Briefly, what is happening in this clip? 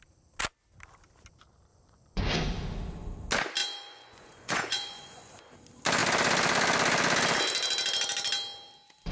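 A 10mm D54/10, an MP5/10-pattern submachine gun, firing full auto.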